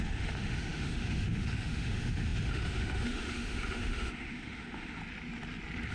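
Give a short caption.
Mountain bike being ridden along a trail.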